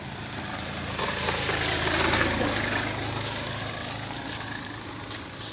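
A motor vehicle passing by: its engine hum and road noise grow louder to a peak about two seconds in, then fade away.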